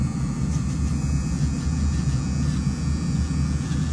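Steady low whirring hum of a small motor running at the manicure table, from the electric nail file or the dust collector, with no change in pitch or level.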